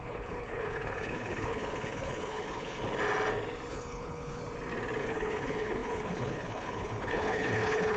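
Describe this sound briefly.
Wood lathe running with an aluminum blank spinning on it, a metal-spinning tool pressed against the turning aluminum to push it onto the form.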